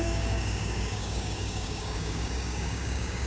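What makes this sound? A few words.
passenger train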